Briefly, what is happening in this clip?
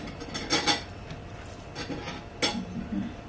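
Cutlery clinking and scraping against dishes in a few short strokes.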